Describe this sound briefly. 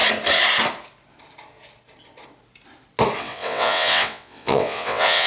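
Hand plane shaving the edges of a small wooden box, in a series of rasping strokes with pauses between. A knock starts each spell as the plane lands.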